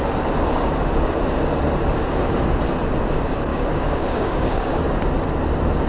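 Motorcycle riding along a busy road: steady wind and road noise over the microphone, with the engine running underneath.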